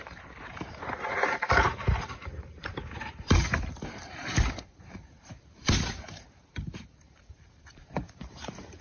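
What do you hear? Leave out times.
Axe chopping into a log.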